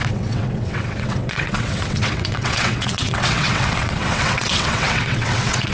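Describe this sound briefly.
Dried sand-and-cement chunks being crushed and crumbled between the fingers and palms.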